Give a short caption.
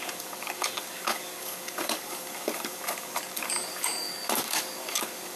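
Irregular plastic clicks, snaps and knocks as the back cover of a twin-bell alarm clock is worked loose and pried off by hand.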